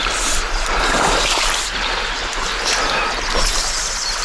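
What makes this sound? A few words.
bird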